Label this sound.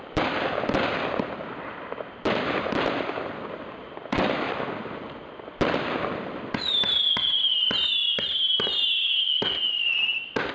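fireworks cake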